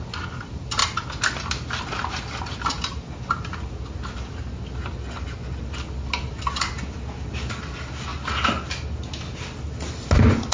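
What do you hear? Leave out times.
Scattered light clicks and taps as a test-lead clip and wires are handled against a tin toy robot's open metal body.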